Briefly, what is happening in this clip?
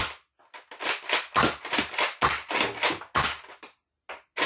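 Zuru X-Shot Regenerator toy foam-dart blaster being worked and fired.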